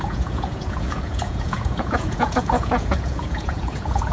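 Domestic chickens clucking, a quick run of clucks about two seconds in, over a steady low rumble.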